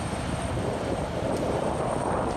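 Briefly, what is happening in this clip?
Liebherr 974 hydraulic crawler excavator working: its diesel engine running steadily under load while the bucket digs soil and swings.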